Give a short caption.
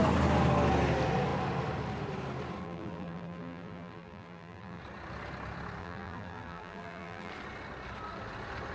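Scania V8 trucks with open-pipe exhausts pulling away one after another, the engines rising and falling loudly as each revs and passes.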